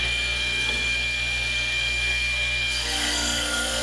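Shop Fox W1837 10-inch hybrid table saw running at full speed with a steady high whine, freshly spun up. About three seconds in the tone changes as the blade starts cutting into a painted wooden board.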